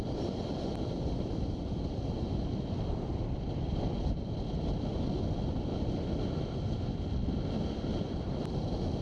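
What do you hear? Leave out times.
Steady, loud rush of wind buffeting the microphone of a camera on a road bike descending at speed.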